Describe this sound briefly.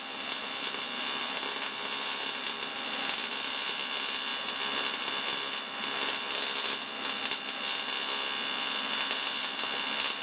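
TIG arc on a bronze motorcycle fuel-tank mount, TIG brazing a crack.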